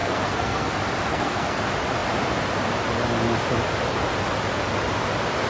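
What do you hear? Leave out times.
Steady rushing of a shallow river flowing over stones.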